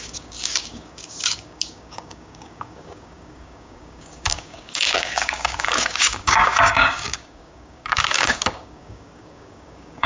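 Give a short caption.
Paper and foil wrapping crinkling and tearing as a block of butter is unwrapped, sliced and interleaved with paper separators, with many small taps and clicks on the countertop.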